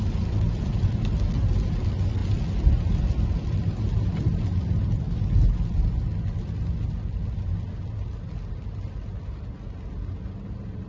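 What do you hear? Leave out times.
Toyota Camry driving in the rain.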